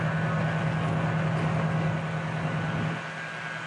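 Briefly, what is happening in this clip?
A large engine running steadily with a deep drone.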